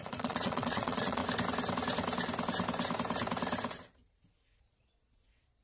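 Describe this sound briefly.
Black Modern-brand sewing machine stitching a cotton kurti's side seam: two runs of rapid needle clatter.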